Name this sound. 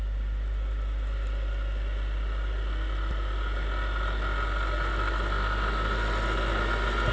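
motorcycle engine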